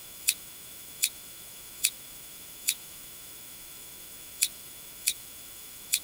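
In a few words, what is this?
computer mouse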